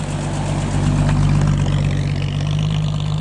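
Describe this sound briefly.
Two classic cars drive past one after the other at low speed.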